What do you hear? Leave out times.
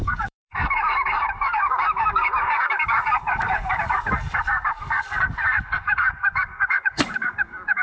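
Many geese honking at once, a dense chorus of overlapping calls.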